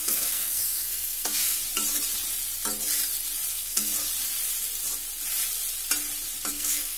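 A metal spoon scrapes and stirs coarsely ground urad dal stuffing around a metal kadhai, mixing in the spices. The strokes come about once or twice a second, each with a brief metallic ring, over a steady sizzle from the pan.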